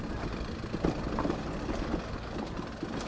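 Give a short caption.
Mountain bike rolling fast down a rough dirt trail: a steady rumble of tyres and frame over the ground.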